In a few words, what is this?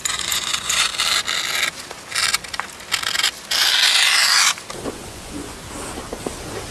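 scraping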